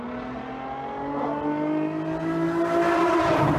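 Nissan 350Z's 3.5-litre V6 through a single-exit Soho exhaust with resonated test pipes and Y-pipe, accelerating toward and past under a road bridge. The engine note rises steadily in pitch and gets louder, then drops in pitch as the car passes near the end.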